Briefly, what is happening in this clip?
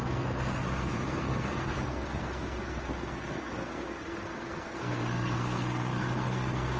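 Swaraj tractor's diesel engine running steadily while the tractor is driven along a road, heard from the driver's seat.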